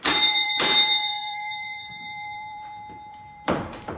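Doorbell on an old wooden front door rung twice, about half a second apart, the metallic ring dying away over a couple of seconds. Near the end the door latch clicks as the door is opened.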